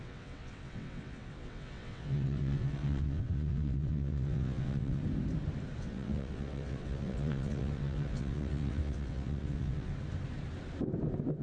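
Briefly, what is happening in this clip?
Steady rain hissing during a thunderstorm.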